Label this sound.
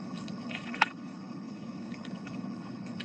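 boat motor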